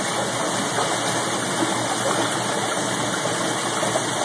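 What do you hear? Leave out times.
Large fish tank's water circulation and rising air bubbles, a steady even rush of water.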